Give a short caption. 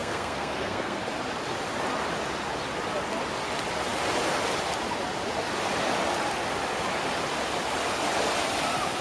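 Beach ambience.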